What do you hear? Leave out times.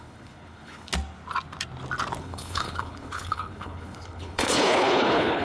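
Metallic clicks of shells going into an L.C. Smith side-by-side 12-gauge shotgun and the action closing.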